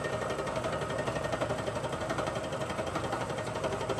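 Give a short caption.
Bridgeport milling machine running a fly cutter across the cast-iron differential housing of a Dana 60 axle.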